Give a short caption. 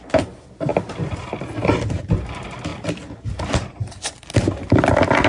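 Trading cards and pack wrappers being handled.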